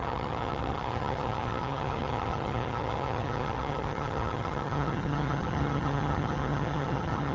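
Semi-truck diesel engine idling steadily, with the low rumble growing louder about five seconds in.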